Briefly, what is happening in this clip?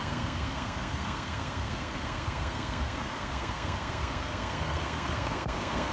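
Steady quiet forest ambience, an even background hiss.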